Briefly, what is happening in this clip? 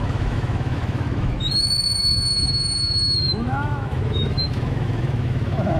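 Motorcycle engine running steadily, heard from its attached sidecar while riding along a street.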